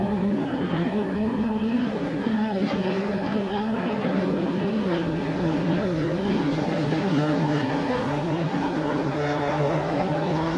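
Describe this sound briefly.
Dirt modified race cars running at speed on the track, a loud, steady engine drone that holds without a break.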